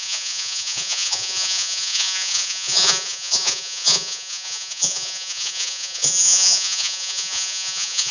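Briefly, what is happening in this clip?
Chicken and vegetable noodles sizzling in a hot frying pan as they are stir-fried and tossed, a steady hiss with irregular scrapes and knocks of the utensil against the pan.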